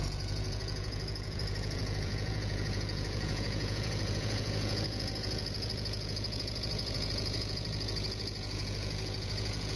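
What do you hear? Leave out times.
1964 David Brown tractor engine running steadily as it pulls a harrow across the paddock.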